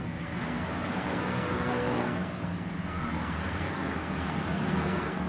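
Engine of a small box truck running as the truck pulls slowly forward, a steady low hum with street noise around it.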